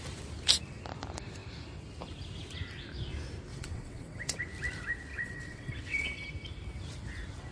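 Small birds chirping outdoors: a quick run of short, repeated chirps about halfway through, then a brief held whistle. A single sharp click about half a second in, with a few fainter clicks, is the loudest thing.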